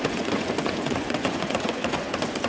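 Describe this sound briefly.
Applause from a roomful of lawmakers: a dense, steady patter of many claps filling the pause after a line of the speech.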